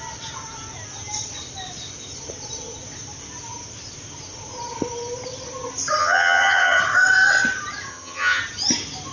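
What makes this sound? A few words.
rooster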